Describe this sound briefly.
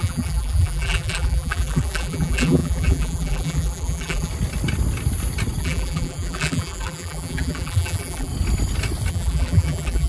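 Wind rumbling on the microphone and a bicycle rattling while riding over a paved path, with a few sharp clacks. A steady high-pitched trill of night insects runs underneath.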